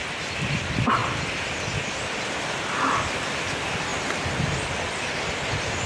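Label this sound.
animal call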